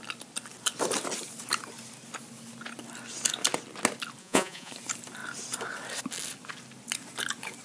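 Gum chewing close to the microphone: irregular soft clicks and smacks of the mouth, a few a second.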